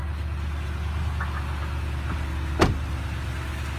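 A steady low hum throughout, with a single sharp knock about two and a half seconds in.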